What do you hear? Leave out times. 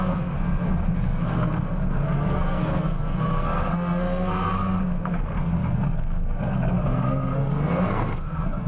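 Supercharged rotary engine of an Austin-Healey Sprite race car, heard from the cockpit under hard driving.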